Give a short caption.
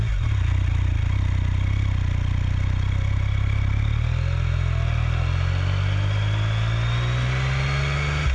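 Yamaha Tracer 900's inline three-cylinder engine pulling away and accelerating through the gears.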